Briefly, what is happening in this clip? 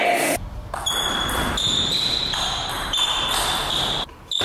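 Table tennis rally: a celluloid ball clicking off bats and table in quick exchanges, with voices in the hall.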